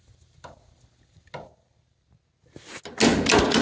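Two faint clicks from a screwdriver at the extractor lid's safety interlock switch. About three seconds in comes a loud metallic clatter and thunk as the stainless-steel extractor lid is shut and its actuator tongue slides into the interlock switch.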